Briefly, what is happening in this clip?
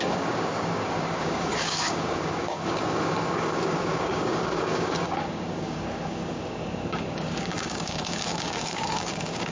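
Wooden spatula knocking and scraping against a stainless steel pot as thick raspberry jam is scraped out.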